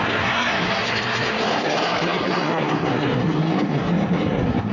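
Jet noise from five BAE Hawk jet trainers flying past in line astern: a loud, steady rush that swells to its loudest about two seconds in.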